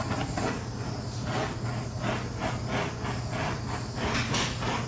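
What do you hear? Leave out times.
Handheld torch hissing steadily over wet epoxy resin, pulsing rhythmically as it is swept back and forth to pop surface bubbles.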